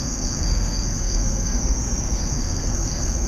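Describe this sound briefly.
Crickets chirring steadily, a continuous high-pitched trill with a pulsing edge, over a low hum.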